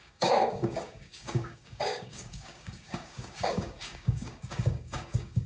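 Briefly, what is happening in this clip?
A baby's short vocal sounds: a string of brief squeals and grunts.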